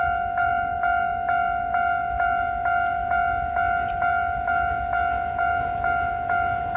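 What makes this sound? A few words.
train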